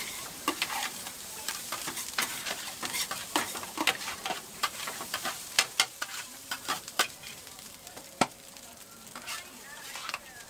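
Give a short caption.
Metal spatula scraping and clacking against a flat steel griddle as fried rice is stir-fried, over a steady sizzle.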